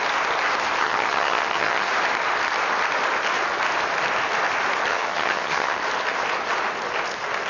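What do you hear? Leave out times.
Audience applauding.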